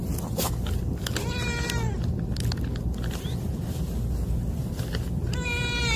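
Two long meows from stray cats, one about one and a half seconds in and another near the end, each dropping slightly in pitch as it ends, over a steady low rumble: the cats are begging for treats.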